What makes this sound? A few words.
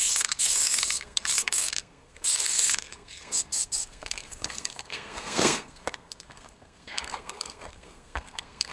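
spray can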